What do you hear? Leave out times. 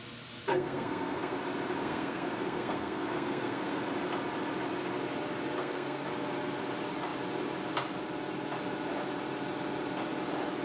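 Blanchard 22K-42 rotary surface grinder running its rotary magnetic chuck table through a couple of table speeds.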